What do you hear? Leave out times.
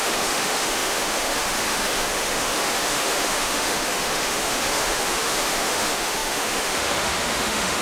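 Steady rush of a mountain river and small waterfalls.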